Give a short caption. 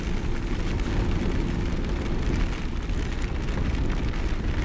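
Hard rain pelting the camera on a moving motorcycle, with a steady rumble of wind underneath.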